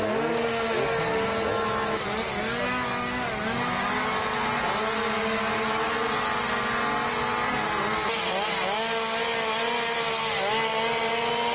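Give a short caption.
Two-stroke petrol chainsaw carving into a wood block, the engine revving up and down over and over as it cuts. The sound changes abruptly a few times.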